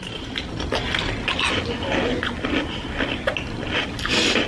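Close-up crunching and chewing of mouthfuls of sweetened breakfast cereal in milk, Froot Loops and Frosted Flakes, with many small irregular crunches.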